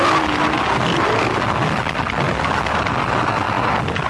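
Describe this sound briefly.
Gorenoise recording: a dense, unbroken wall of distorted noise with a heavy low rumble and no clear tune or beat.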